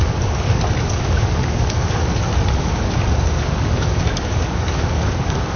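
Steady rain falling, with scattered single drops ticking, over a constant low rumble.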